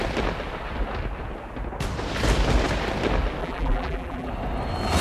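Deep rumbling booms with a heavy low rumble underneath, like thunder or explosions. A new boom hits about two seconds in, and a sharp crack comes near the end.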